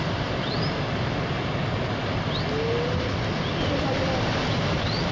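Steady rushing outdoor noise, with a few brief high rising chirps and faint snatches of voices.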